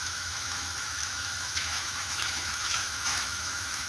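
Omena (dagaa) cooking in coconut cream in a pan on the stove, sizzling faintly as a steady hiss, with a few light clicks.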